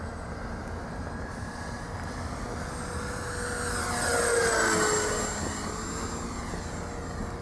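Electric motor and propeller of a ParkZone Extra 300 radio-controlled aerobatic plane whining as it makes a low pass, growing louder to a peak a little under four and a half seconds in, then dropping in pitch as it goes by and fading.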